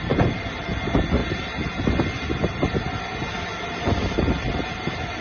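CNC lathe spindle spinning a metal shaft while the turret's triangular carbide insert takes a finishing cut: a steady machine hum with irregular rattling and knocking throughout.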